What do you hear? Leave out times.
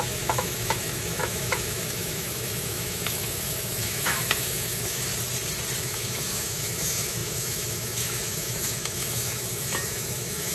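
Pork, onion and whole small green peppers stir-frying in an iron wok: steady sizzling.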